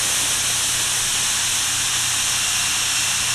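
Jet Central Rabbit model turbine engine running at high speed, a steady jet hiss, throttled back from full power as its speed falls from about 143,000 to 121,000 RPM.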